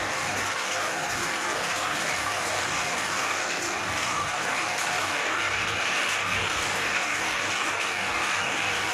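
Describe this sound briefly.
Fu Shi belt-driven meat grinder running steadily as it grinds hard-boiled Easter eggs.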